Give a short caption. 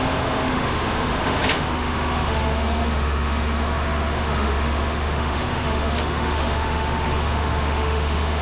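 Caterpillar crawler excavator's diesel engine running under load as it digs and swings soil into a dump truck, a steady low drone whose pitch rises and falls slightly with the work. A few sharp knocks stand out over it.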